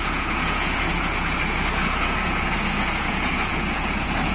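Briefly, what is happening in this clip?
Diesel tractor engine running steadily while its mounted reaper cuts wheat.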